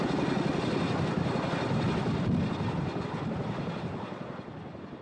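Boeing CH-47 Chinook tandem-rotor helicopter in flight, a steady rushing rotor and engine noise that fades away over the last two seconds.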